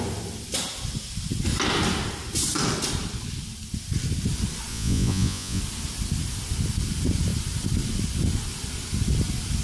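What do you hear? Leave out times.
Short bursts of air hiss from a pneumatic pouch filling and sealing machine.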